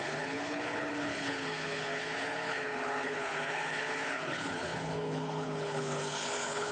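Twin-turbocharged 1957 Chevrolet drag car's engine held at high revs through a burnout, with the rear tyres spinning. The revs dip briefly about halfway through, then hold steady again.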